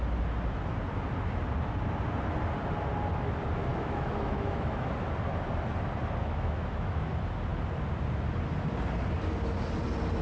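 A steady low machine rumble with an even hiss over it, unchanging throughout.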